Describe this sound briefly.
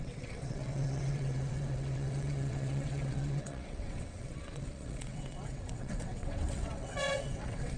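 Moving road vehicle with engine drone and rushing road and wind noise.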